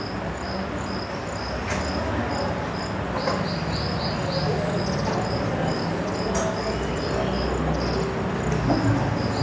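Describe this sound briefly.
Insect chirping.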